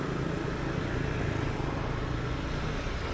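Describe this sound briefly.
Motorbike engine running while riding along a street in traffic, under a steady low rumble of riding noise.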